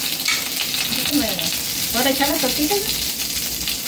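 Chicken pieces sizzling as they fry in oil in a skillet, a steady hiss, with a single light click about half a second in.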